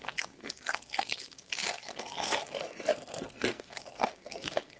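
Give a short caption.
A person biting into and chewing crunchy fried food: dense, irregular crunches with chewing between the bites.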